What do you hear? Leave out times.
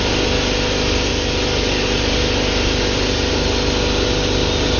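Hypertherm Powermax65 plasma cutter on a CNC table cutting sheet steel: a continuous loud hiss of the plasma torch and its cutting air.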